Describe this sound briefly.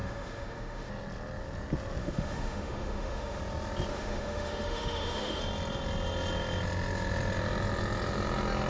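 A car driving along: steady engine and road rumble, with wind buffeting the microphone.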